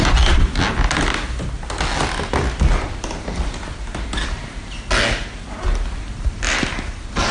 recorded in a house in Austria steps and doors cracking